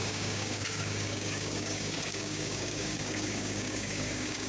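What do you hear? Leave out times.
A concrete tile-making machine's vibrating table running with a loud, steady, low electric hum.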